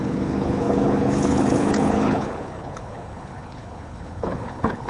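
A motor hums steadily at an even pitch, then stops about two and a half seconds in. Near the end come a few short clicks and knocks.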